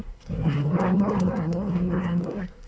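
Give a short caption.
A cat growling in a string of low, wavering bouts while it eats.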